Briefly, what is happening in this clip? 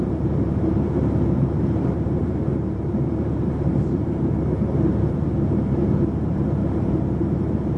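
Mitsubishi Fuso PA-MK25FJ (Aero Midi MK) diesel bus running steadily on the road between stops, its engine holding an even note throughout.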